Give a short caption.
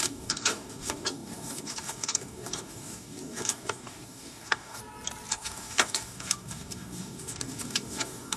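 A plastic engine-bay side cover being fitted into place by hand: scattered clicks, taps and light rattles as it is pushed and seated.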